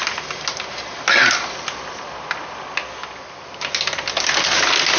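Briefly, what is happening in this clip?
Paper transfer tape crinkling and crackling as it is slowly peeled back off a wet-applied vinyl decal.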